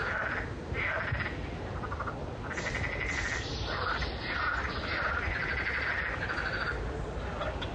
Some frogs as I recorded them on Sunday the 3rd of April 2022 at the park of Athalassa in Nicosia, Cyprus.
Some voices can be heard at the background, such as children playing etc.
Recorded with the iphone xs and the just press record app.
afternoon, Spring, ambient-sound, Cyprus, park, field-recording